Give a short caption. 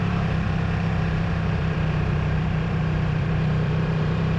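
Ducati Streetfighter V2's 955 cc V-twin running steadily under way, its pitch drifting slowly up and down.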